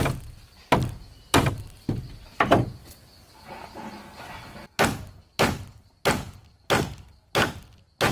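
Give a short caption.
Repeated blows of a tool striking wood with a thunk.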